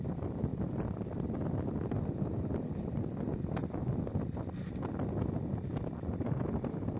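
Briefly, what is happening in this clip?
Wind buffeting the microphone over the steady low running of a moving vehicle.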